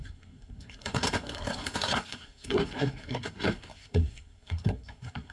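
A deck of cards being shuffled by hand: an irregular run of soft card slaps and rustles.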